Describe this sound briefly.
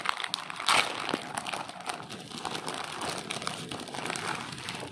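Clear plastic pouches and cellophane wrap crinkling and rustling in the hands as jewellery is unwrapped.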